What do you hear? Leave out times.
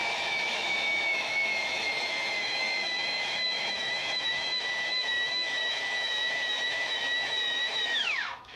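A drill spinning a tube roller inside a steel boiler tube end, expanding the tube to seal it into the tube sheet: a steady high whine.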